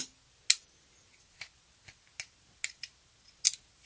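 Light, irregular clicks of a hex driver tip seating in and turning small tapered screws in a plastic cush drive housing, as the screws are lightly torqued one by one; about seven faint ticks spread over the few seconds.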